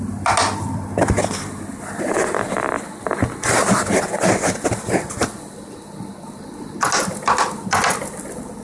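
Typing on a BBC Micro's keyboard: a run of quick, irregular key clicks, with a few louder clacks near the end.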